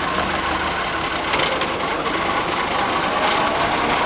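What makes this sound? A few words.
diesel locomotive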